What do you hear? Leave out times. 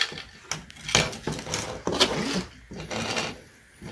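Thermistor wire being pulled by hand through a 3D printer's braided cable sleeve: irregular rustling and scraping with small clicks and knocks, coming in short bursts.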